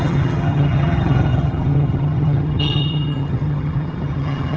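Motor vehicle engine running steadily amid road noise, with a short horn toot about two and a half seconds in.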